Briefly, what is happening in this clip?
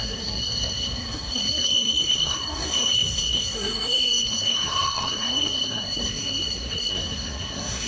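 Freight train's cars, mostly covered hoppers, rolling past close by.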